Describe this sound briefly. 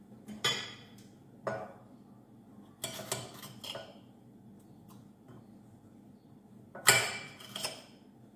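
A kitchen knife and vegetables clinking, tapping and scraping on a ceramic plate as green peppers and a green onion are trimmed and cut. The noises come in irregular short bursts.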